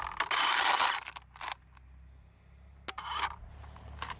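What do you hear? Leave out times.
WORX 40V battery chainsaw cutting into a clump of thin, dry brush stems.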